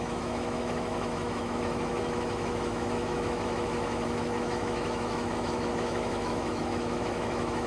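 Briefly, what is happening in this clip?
Engine of the crane lifting a sailing yacht in slings, running steadily throughout.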